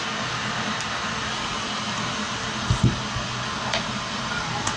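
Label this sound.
handling noise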